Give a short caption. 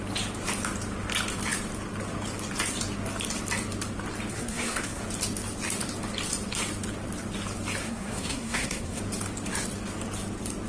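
A gloved hand squeezing and stirring margarine through milk and other liquid ingredients in a mixing bowl to blend them.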